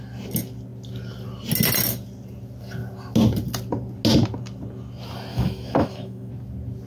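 A short rustle, then three sharp clicks or taps spaced unevenly over a few seconds, over a faint steady hum.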